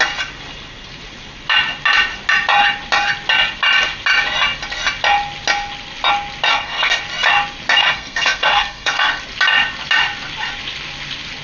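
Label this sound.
spatula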